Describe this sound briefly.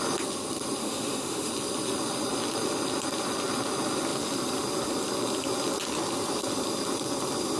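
Gas blow torch flame hissing steadily against an egg.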